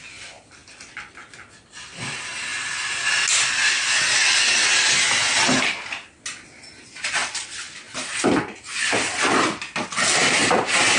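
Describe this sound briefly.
Freshly pasted wallpaper being worked onto the wall: a plastic smoothing spatula rubs and scrapes over the paper in two longer passes, with scattered clicks and taps in between.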